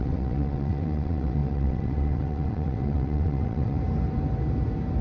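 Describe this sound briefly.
Airbus A319-100 cabin noise on approach, heard from a window seat over the wing and engine: a steady rumble of engine and airflow with a constant hum running through it.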